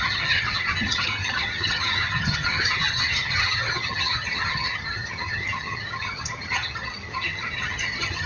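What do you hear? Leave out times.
Heavy squall rain: a steady hiss dotted with many drips and patters.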